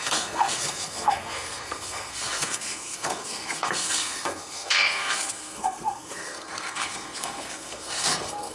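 Chickens clucking softly now and then over the rubbing and clatter of a rope being handled and pulled, with a sharp scrape about four and a half seconds in.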